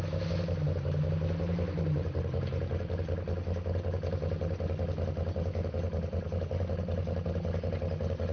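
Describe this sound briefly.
ATV engine running steadily at low revs as the quad crawls through a tight trial section.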